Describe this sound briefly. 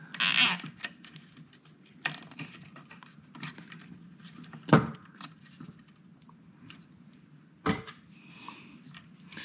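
Hands fastening plastic zip ties around a bundle of servo wires: scattered small clicks, rustles and brief scrapes.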